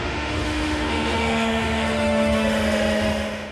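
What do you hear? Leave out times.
Saito FG-33R3 33cc three-cylinder four-stroke gasoline radial engine on a radio-controlled Stearman biplane, running steadily in flight with its pitch slowly drifting.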